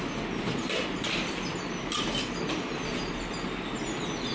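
A few light knocks and rustles as makeup pouches and cases are handled and packed into a suitcase, three short sharp sounds in the first two seconds, over steady low background noise.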